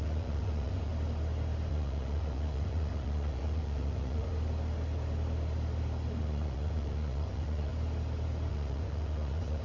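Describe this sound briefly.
Cessna 172's single piston engine and propeller running at low power on the ground, heard inside the cabin as a steady low drone.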